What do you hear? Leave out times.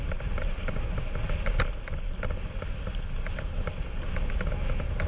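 Mountain bike ridden over a rough dirt trail: steady wind rushing over the microphone, with tyre noise and frequent rattles and clatters from the bike over bumps.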